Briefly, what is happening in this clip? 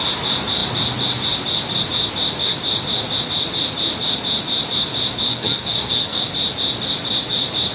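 Insect, most likely a cricket, chirping steadily: a fast, even trill of pulses at one high pitch.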